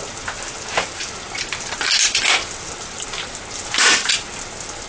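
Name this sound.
shower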